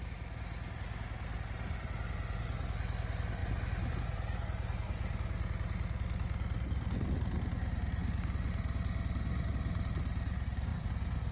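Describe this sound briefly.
Harley-Davidson Road Glide's Milwaukee-Eight 117 V-twin idling steadily.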